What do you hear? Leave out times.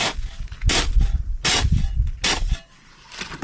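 Hand tools knocking and clanking in a run of a dozen or so separate sharp strikes.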